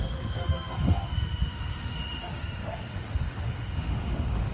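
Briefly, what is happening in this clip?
Electric ducted-fan whine of a Freewing F-18 radio-controlled model jet in flight, a high steady tone that drifts slowly up and down in pitch as it passes, over wind rumbling on the microphone.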